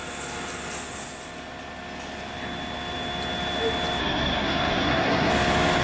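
Double-wire fence mesh welding machine running: a loud steady high-pitched whine cuts off suddenly about one and a half seconds in, leaving a steady machine hum that grows gradually louder.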